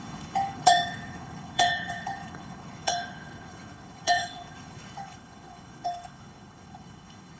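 Metal bells clanking in irregular single strikes, each dying away quickly, at two slightly different pitches. The strikes come thick at first, thin out, and stop about six and a half seconds in.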